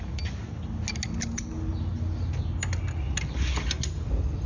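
Metal hand tools clinking as a socket and extension are picked up and handled: a string of irregular sharp clicks and clinks, several in quick succession about a second in, over a low steady hum.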